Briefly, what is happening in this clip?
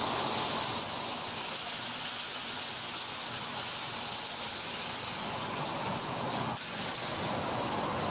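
Sawdust airflow dryer running: its centrifugal blower drives a loud, steady rush of air through the ducts.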